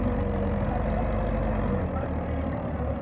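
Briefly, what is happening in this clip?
Belarus MTZ tractor's four-cylinder diesel engine running steadily under load as the tractor pushes wet mud with its front blade.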